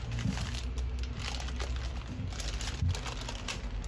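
Baking parchment rustling and crinkling as it is handled around a rolled-up food roll, with a dull knock about three seconds in.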